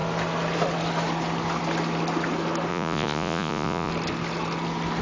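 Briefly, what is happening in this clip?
Sea water washing against shore rocks with wind noise, over a steady low hum.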